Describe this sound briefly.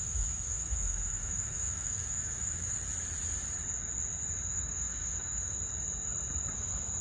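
Crickets trilling in one steady, unbroken high-pitched note, with a low rumble underneath.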